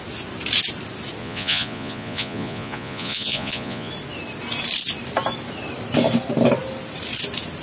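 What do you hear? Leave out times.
Scattered sharp clicks and knocks at irregular intervals.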